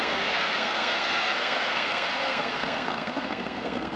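A fireworks display with many fireworks going off at once, their bangs and crackle merging into one loud, steady rush of noise.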